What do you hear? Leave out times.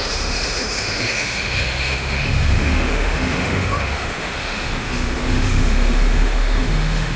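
Motor vehicle traffic on a rain-wet city street.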